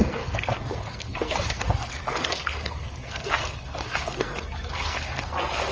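Shallow muddy water splashing and sloshing in irregular bursts as someone thrashes, grabs and wades through it by hand.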